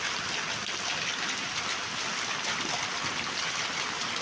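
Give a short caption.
Steady heavy rain falling onto floodwater, an even hiss of drops hitting the water's surface.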